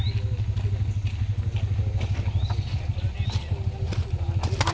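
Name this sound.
motorcycle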